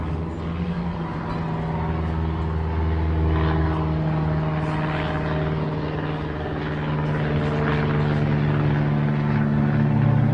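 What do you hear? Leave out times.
A steady droning engine hum.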